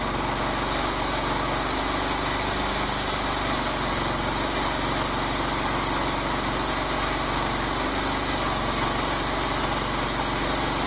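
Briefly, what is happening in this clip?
Chainsaw engine on a chainsaw mill running steadily, at an even, unbroken pitch.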